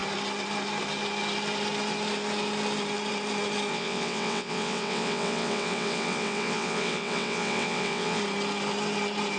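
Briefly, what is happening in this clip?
Electric mixer grinder blending banana pieces, milk and dates in a small steel jar into a milkshake.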